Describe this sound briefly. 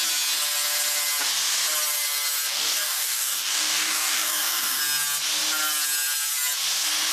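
Handheld angle grinder grinding a steel frame tube, the motor's pitch dipping again and again as the disc bites into the metal. It is weld prep: grinding the paint off and dressing the tube so there is plenty to weld.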